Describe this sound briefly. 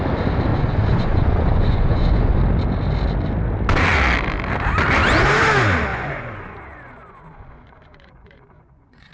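Electric motor and propeller of an E-flite Turbo Timber RC plane with wind rushing past on a low approach.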